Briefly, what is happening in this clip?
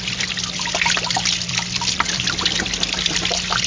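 Water from a small handmade rock waterfall trickling and splashing down a sculpted stone face into a shallow pool, a steady patter with many small irregular splashes. A faint low hum sits underneath.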